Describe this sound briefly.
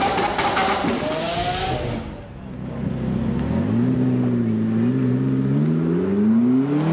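McLaren 650S's twin-turbo V8 through an Akrapovic exhaust, revving and accelerating hard, its pitch climbing and dropping several times.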